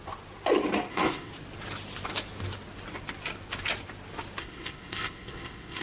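A brief clatter of sharp knocks about a second in, then a spoon spreading peanut butter over a flour tortilla on a wooden cutting board: faint scrapes and light taps, scattered and irregular.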